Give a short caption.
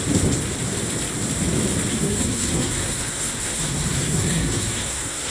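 Heavy rain pouring steadily.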